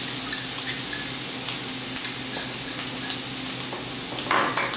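Chopped pork sausage, garlic, onion and freshly added red bell pepper sizzling in olive oil in a stainless steel sauté pan: a steady frying hiss with small crackles. A brief louder sound comes about four and a half seconds in.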